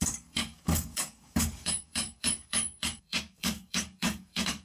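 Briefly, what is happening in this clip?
Steel hammer striking a thin metal strip held in a bench vise, bending it over the vise jaw.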